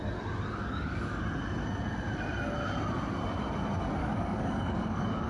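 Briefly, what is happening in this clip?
Electric light-rail tram moving along the platform: its traction whine rises and falls in pitch several times over a steady running rumble.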